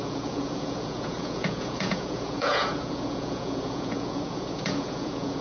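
A metal spoon clicking and scraping against a skillet and into stuffed bell peppers as filling is scooped and packed in: a few light, separate clicks over a steady low hum.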